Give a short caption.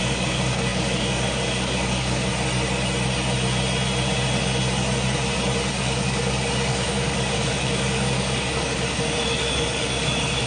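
Countertop blender motor running steadily as it blends a thick breadfruit drink mixture.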